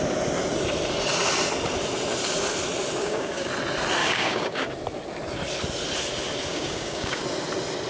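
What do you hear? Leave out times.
Skateboard wheels rolling fast on asphalt, with wind rushing over the microphone.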